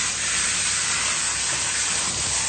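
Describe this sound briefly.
Handheld shower sprayer running steadily, water hissing and spattering onto a wet dog's coat and the floor of a stainless steel grooming bathtub.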